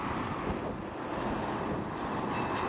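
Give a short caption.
Blackpool Balloon double-deck electric tram running along the street track as it approaches, a steady rumble and hum of wheels on rail, with wind buffeting the microphone.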